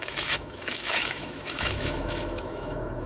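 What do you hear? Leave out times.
Ears of corn being snapped off dry cornstalks by hand, a series of sharp irregular cracks.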